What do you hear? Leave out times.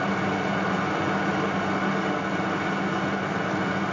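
Metal lathe running steadily while a large twist drill bores into the centre of a turned steel bar: a continuous machine hum with several held tones.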